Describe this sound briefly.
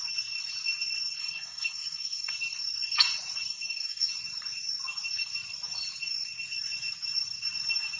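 A steady high-pitched drone held on one note with higher overtones.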